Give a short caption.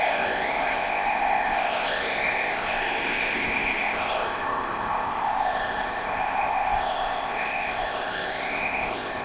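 Handheld hair dryer running steadily, its air blown at close range onto wet acrylic pour paint on a canvas.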